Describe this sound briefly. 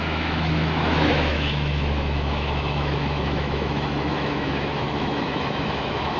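Indian Railways Garib Rath express, hauled by a WAP-1 electric locomotive, passing through at speed.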